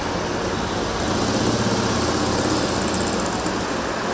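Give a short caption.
City street traffic noise.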